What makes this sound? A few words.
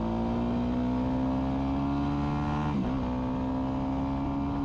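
motorcycle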